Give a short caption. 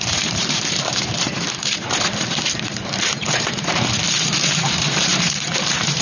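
Plastic bubble wrap crinkling and crackling as scissors cut through it and hands pull it apart, with many small sharp clicks, over a low steady hum.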